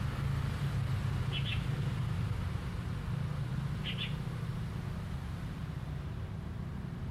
Hsiao Liouciou Island - Birds and waves
Sound of the waves, Birds singing, Tourists
Zoom H2n MS +XY
Liuqiu Township, Pingtung County, Taiwan, 1 November 2014, 10:41